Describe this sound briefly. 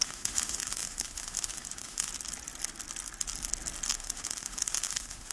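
Skiing or snowboarding at speed down a snowy slope: the edges scraping and crackling over the snow, with wind rumbling on the helmet-camera microphone.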